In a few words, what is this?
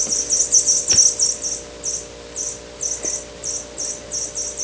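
chirping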